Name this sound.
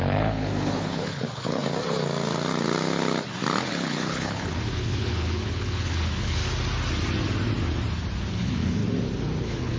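motorcycle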